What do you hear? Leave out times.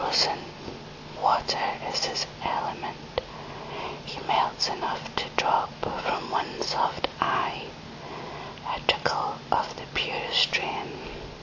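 A person whispering close to the microphone in soft breathy phrases with sharp hissed consonants, over a faint steady low hum.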